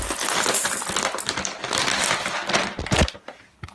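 Dry uncooked rice pouring into a pot, a dense rattling patter of grains. It ends with a single knock about three seconds in.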